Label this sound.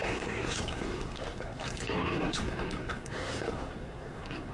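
eating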